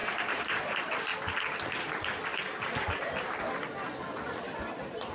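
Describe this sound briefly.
Audience applauding.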